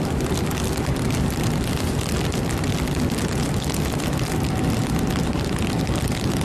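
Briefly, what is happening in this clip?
Outdoor city ambience in heavy snowfall: a steady low rumble with a dense crackle of small ticks throughout.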